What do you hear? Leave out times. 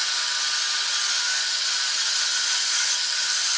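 Wood lathe spinning a wooden hammer-handle blank while a turning chisel cuts it, a steady scraping hiss over the machine's hum.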